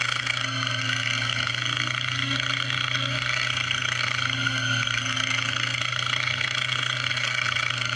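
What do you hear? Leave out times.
Radio-controlled model helicopter in flight, heard from a camera mounted on the helicopter itself: a loud, steady motor-and-rotor whine.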